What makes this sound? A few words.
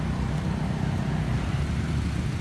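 outdoor ambience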